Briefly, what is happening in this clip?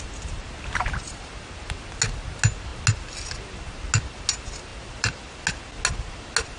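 A thin stake being tapped down into the pebbly shallows of a riverbank, making sharp knocks.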